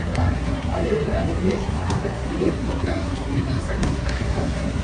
中澳海灘, Hsiao Liouciou Island - In the beach
In the beach
Zoom H2n MS +XY